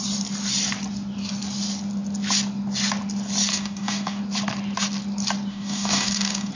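A hand rubbing and squeezing grated coconut with sugar, a quick, irregular scratchy rustle of the grainy mixture, over a steady low hum.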